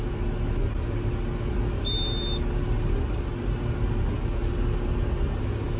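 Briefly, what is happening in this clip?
Diesel engine of a farm machine running steadily, heard from inside its cab.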